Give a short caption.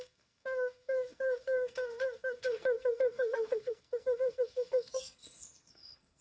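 Trolley wheel squeaking as it is pushed along: a short squeak with each turn, coming faster as the trolley speeds up.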